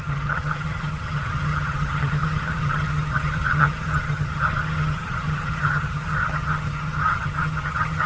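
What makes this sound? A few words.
skiing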